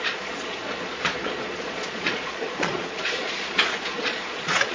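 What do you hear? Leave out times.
Steamed couscous grains being rubbed and tossed by hand in a glazed clay dish to work in clarified butter: a faint, irregular rustle with small ticks of grain.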